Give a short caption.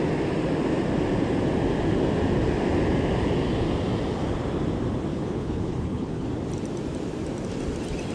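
Ocean surf washing over the sand with wind buffeting the microphone: a steady rushing noise.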